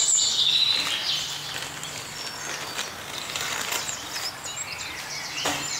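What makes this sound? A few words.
bird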